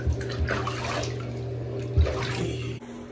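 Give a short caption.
Water sloshing and splashing in a bathtub as a small wet dog is lathered and scrubbed by hand, with several dull thumps.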